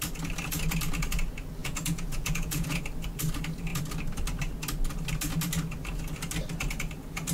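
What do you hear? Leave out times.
Typing on a computer keyboard: a quick, irregular run of keystroke clicks, over a steady low hum.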